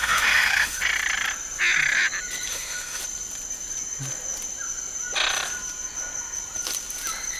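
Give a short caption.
Tropical forest ambience: a steady high insect drone with faint bird whistles, broken by several louder rough bursts of noise.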